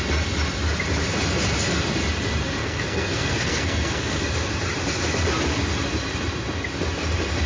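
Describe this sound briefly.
Freight train of covered hopper cars rolling past close by, a steady rumble with the wheels clacking over the rail joints.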